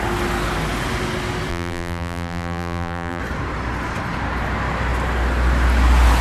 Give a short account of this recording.
tram ride from end stop of nr.7 till end stop of metro Hostivar. January 6 2009